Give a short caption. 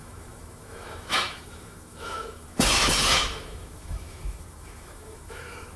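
A 30 kg loaded barbell dropped from hip height onto a concrete floor.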